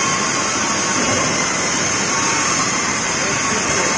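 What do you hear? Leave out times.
Gantry drilling machine running steadily as its spindles drill steel plate under coolant spray, a continuous high-pitched whine over a broad machine-shop noise.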